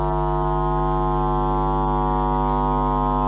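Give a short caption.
Steady electrical buzz from the camera itself while zooming, a flat drone with many even overtones.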